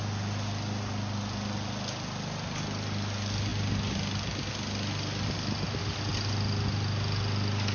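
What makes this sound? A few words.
lawn mower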